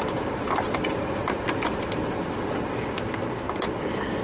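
Scattered light clicks and ticks of a wiring harness being handled and tucked against a plastic console lid, over a steady hiss. The sharpest click comes about three and a half seconds in.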